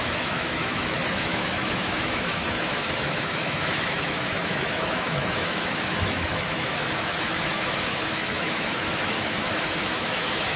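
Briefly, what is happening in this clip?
Steady, loud machine-shop din from a hall of running CNC lathes.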